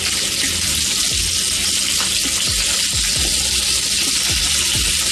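Steady hiss from a pot of seasoned broth heating on a gas stove burner, with a few soft low thumps.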